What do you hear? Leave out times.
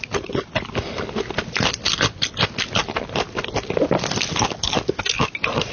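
Close-miked eating sounds: wet mouth smacks, slurps and chewing clicks as a soft custard-like dish is taken from a spoon, coming thick and fast with louder stretches now and then.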